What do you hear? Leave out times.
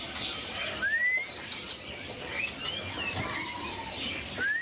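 Many caged songbirds, among them white-rumped shamas (murai batu), chirping and whistling together.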